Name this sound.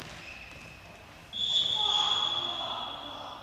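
ball, whistle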